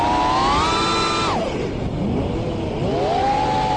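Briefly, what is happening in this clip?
FPV quadcopter's electric motors whining steadily.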